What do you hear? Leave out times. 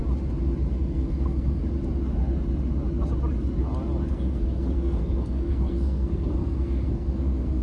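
Cabin noise inside a Boeing 737-700 taxiing: a steady, loud low rumble from its CFM56 engines and airframe, with a steady hum above it.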